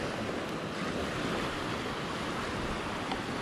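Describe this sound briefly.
Small surf waves washing and breaking in the shallows of a sandy beach, a steady rushing of water, with wind rumbling on the microphone.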